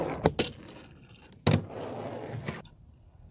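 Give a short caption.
Fingerboard tricks: the small wheels rolling and scraping across ramps and a flat sign surface, broken by many sharp clicks and clacks as the tiny deck pops, lands and hits rails and ledges.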